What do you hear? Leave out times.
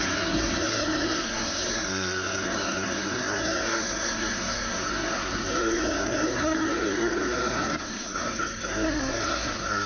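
Enduro dirt bike engine being ridden hard, revving up and dropping back again and again as the rider works the throttle and gears, over a steady hiss.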